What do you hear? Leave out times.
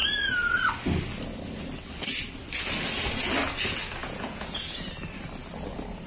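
A young kitten meowing.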